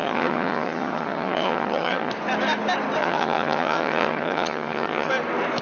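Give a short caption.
Footballers' voices calling and chattering across a training pitch during a rondo passing drill, with the short sharp thuds of the ball being struck several times.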